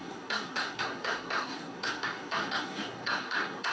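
Chalk writing on a blackboard: a quick run of short taps and scratches, about three a second, sparser in the first half second.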